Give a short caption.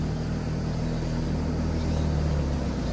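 Mitsubishi Delica D:5's 2.2-litre clean-diesel engine pulling the van along a forest road, with a steady rumble of road noise.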